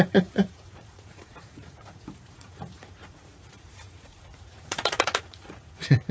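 Goats eating chaff hay from plastic buckets: faint ticking and rustling, a quick rattle of sharp clicks about five seconds in, then a few knocks just after.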